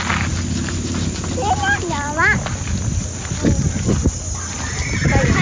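Children's high, wavering squeals, about two seconds in and again near the end, as they ride a swinging rope-net swing, with a few sharp knocks in between and a steady high hiss behind.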